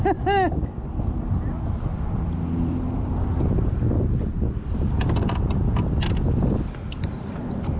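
Low rumbling wind noise on the microphone, with a cluster of sharp clicks about halfway through as a clump of oyster shells caught on a fishing line is set down on the plastic kayak deck.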